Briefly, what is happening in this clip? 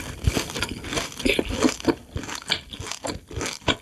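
Close-miked chewing and crunching of crisp fried cheese balls: many small crackles and mouth sounds.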